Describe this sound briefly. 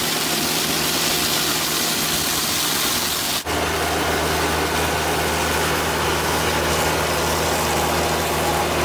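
Engine of a compact street-cleaning machine running steadily while its front-mounted rotary weed brush scrubs along the paved kerb edge, a steady hissing scrub over the engine hum.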